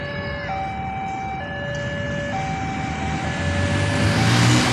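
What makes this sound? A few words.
crossing alarm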